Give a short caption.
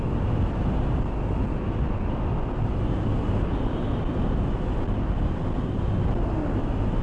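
Kymco KRV 180 scooter's single-cylinder engine running steadily while under way, with heavy wind noise on the microphone.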